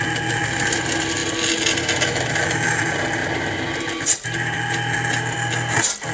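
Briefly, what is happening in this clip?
Mini CNC pen plotter built from DVD-drive mechanisms running a drawing job: its small stepper motors buzz and whine in shifting tones as they move the pen carriage and the paper bed, broken now and then by brief clicks and short pauses.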